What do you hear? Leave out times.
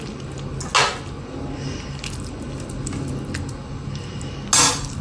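Three sharp clinks, each with a short ring, as metal kitchen utensils knock against a ceramic baking dish. Faint handling of food comes between them.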